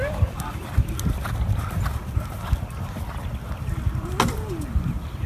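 Muffled, irregular thuds of a horse's hooves on the sand footing of a dressage arena, with faint distant voices and one sharp click about four and a half seconds in.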